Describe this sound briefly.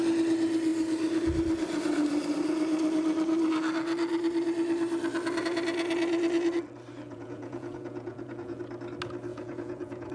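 Makita 98202 horizontal-wheel wet sharpener running with a steady motor hum while a planer knife in its jig is ground along the spinning water stone, a gritty grinding heard with the edge making contact the whole way.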